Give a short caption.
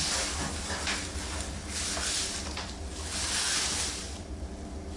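Shredded-paper packing rustling in repeated handfuls as it is pulled from a cardboard box and stuffed into a plastic trash bag, with a few short knocks. A steady low hum runs underneath.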